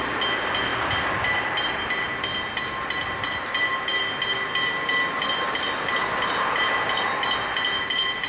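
Narrow-gauge steam locomotive working hard as it approaches, with rapid, even exhaust beats about four to five a second and steady high-pitched tones over them. A short, louder sound comes near the end.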